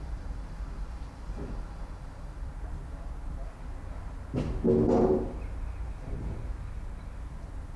Mala Lazienkowa Street, Srem - wood cutting
at the gate of a wood processing plant. saw machinery sounds and wood rumble coming from a big shed. i was lucky to catch the sound of the machinery starting and winding down. (roland r-07 internal mics)
Śrem, Poland, 1 September 2018, 10:07